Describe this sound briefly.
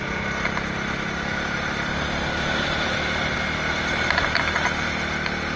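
Go-kart engine running hard.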